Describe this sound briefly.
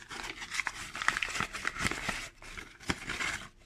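Packing paper crinkling and rustling in long spells as a paper-wrapped aquarium stone is handled and unwrapped.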